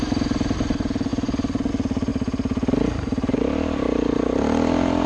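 Dirt bike engine running under steady throttle, then about three seconds in the revs dip briefly and pick up again, rising and falling.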